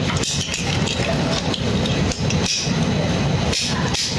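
Hand wire crimper clicking and clacking several times as it is squeezed to crimp a brass terminal onto a thin wire.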